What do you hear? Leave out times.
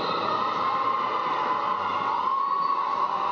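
Many quad roller skates rolling on a wooden sports-hall floor, giving a steady rumble, under the continuous hubbub of spectators' and players' voices in a reverberant hall.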